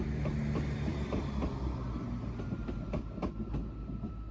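ScotRail Class 170 Turbostar diesel multiple unit moving through the station: wheels click over rail joints in irregular pairs above a steady low diesel drone.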